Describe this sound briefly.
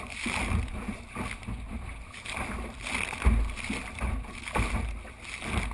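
A small sailing dinghy under way: water rushing and splashing along the hull, with wind gusting over the microphone.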